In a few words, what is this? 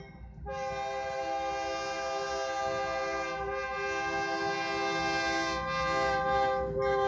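train horn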